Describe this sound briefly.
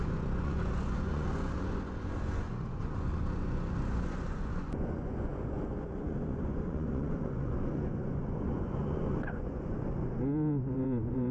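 Small motorcycle's engine running steadily with wind rushing over the microphone while riding in traffic.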